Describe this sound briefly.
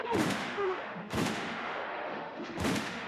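Four revolver shots in quick succession, each with a long ringing tail; the fourth comes after a slightly longer pause.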